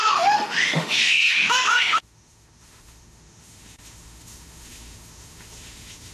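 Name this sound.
baby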